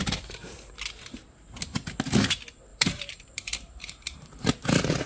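Utility knife slitting the packing tape on a cardboard carton: irregular scratchy cutting strokes with small clicks and knocks from the box being handled.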